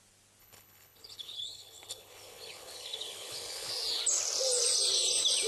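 Birds calling in high, short chirps and falling notes over faint outdoor background noise. The sound fades in from silence about a second in and grows louder.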